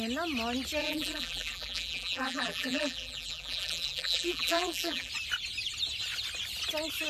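A brood of young chicks peeping continuously, a dense chorus of short high-pitched cheeps, as they crowd round a feeder.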